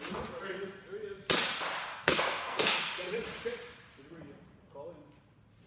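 Three sharp handgun shots, the first about a second in and the next two close together, each ringing out in a large hall, with men shouting around them.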